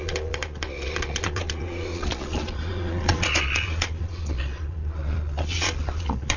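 Hands pushing and twisting a brass SharkBite push-to-connect fitting onto a pipe end: scattered small clicks and scrapes of metal and plastic over a steady low rumble.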